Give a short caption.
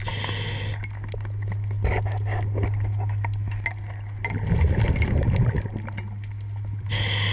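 A diver breathing through a regulator underwater.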